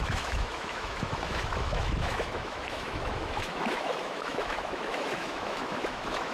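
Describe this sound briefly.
Shallow river water rushing steadily over a riffle, with a few low rumbles of wind on the microphone.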